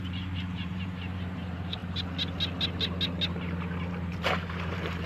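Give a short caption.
Shallow water sloshing as someone wades with woven bamboo fish traps, with a couple of sharp knocks, over a steady low hum.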